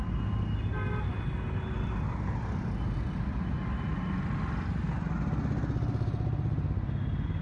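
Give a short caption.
Heavy road traffic passing close by: cars and motorcycles driving past with a continuous rumble of engines and tyres. Frequent short horn toots from different vehicles sound throughout.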